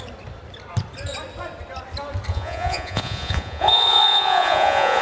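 Volleyball rally in an arena: a few sharp strikes of the ball and low thuds, with voices in the hall. About three and a half seconds in, the point ends with a sudden loud, long shout that falls in pitch, with a steady high whistle-like tone over its start.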